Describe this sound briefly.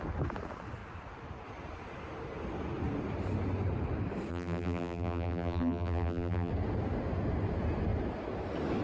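Steady road and engine rumble heard from inside a moving car, with three sharp thumps spread through it.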